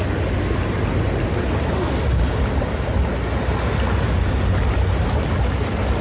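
Passenger ship's propeller wash churning the water, with a steady low engine rumble underneath.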